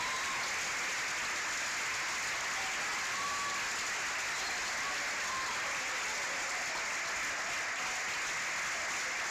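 Audience applauding loudly and steadily, with a few brief whistles or calls standing out.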